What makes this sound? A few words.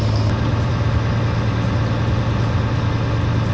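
boat engine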